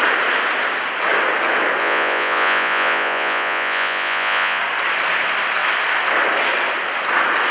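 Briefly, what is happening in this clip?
Audience applauding.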